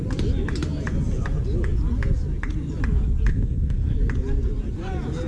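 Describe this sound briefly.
Distant voices of people calling out and talking, too far off for words, over a heavy low rumble, with a few sharp clicks scattered through.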